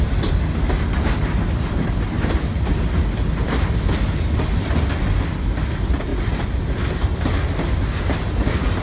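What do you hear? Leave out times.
Freight train cars, mostly covered hoppers, rolling past close by: a steady low rumble of steel wheels on rail, with frequent clicks and clanks throughout.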